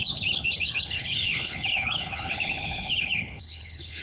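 Birds chirping and singing: a busy run of quick high notes with rising and falling glides that stops about three and a half seconds in.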